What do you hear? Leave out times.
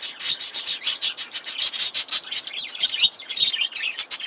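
A flock of small aviary parrots, budgerigars among them, chirping and chattering densely.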